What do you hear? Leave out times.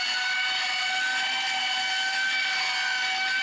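Homemade coaxial copter's two counter-rotating ducted propellers in flight, a steady high-pitched whine whose pitch wavers slightly as it holds and moves.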